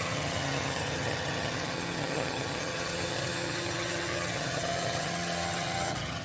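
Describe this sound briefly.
Engine of a lifted tractor-tire mud truck revving hard and held at high revs over a thick rushing noise.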